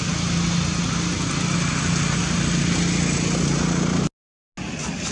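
A motor engine running steadily, a low even hum under a hiss of noise, growing a little louder before the sound cuts out abruptly a little over three and a half seconds in. After a short gap, quieter outdoor sound returns with a few faint high chirps.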